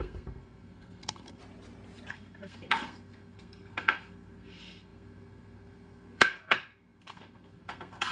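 Dishes and cutlery clinking and knocking as a kitchen is tidied up: scattered clinks, with two sharper knocks close together about six and a half seconds in.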